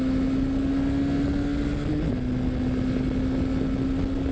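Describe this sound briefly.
Benelli TRK 502's 500cc parallel-twin engine accelerating hard through the gears on a top-speed run: the engine note climbs in each gear and drops at five upshifts, the gears lasting longer as speed builds. Steady wind rush runs under the engine.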